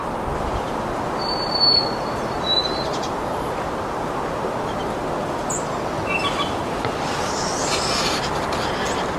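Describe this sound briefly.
Birds chirping now and then over steady outdoor background noise.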